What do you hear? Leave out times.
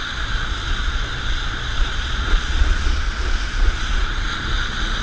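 Wind buffeting a rider-mounted camera's microphone and water rushing under a rider towed at speed behind a jet ski.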